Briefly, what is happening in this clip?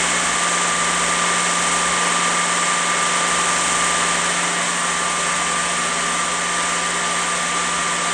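Tormach CNC mill spindle running at high speed, a small end mill cutting aluminium: a steady high whine over a hiss, unbroken throughout.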